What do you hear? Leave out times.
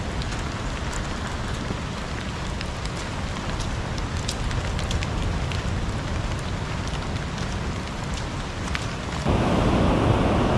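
Wind rumbling on the microphone with scattered light crackles of footsteps on a leaf-covered dirt trail.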